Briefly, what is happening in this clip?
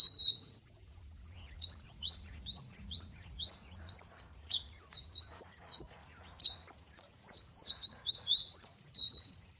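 Caged selendang biru, a blue flycatcher, singing in full voice.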